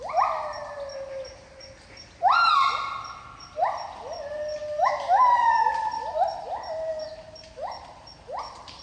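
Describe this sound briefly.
A pair of gibbons singing in the rainforest canopy.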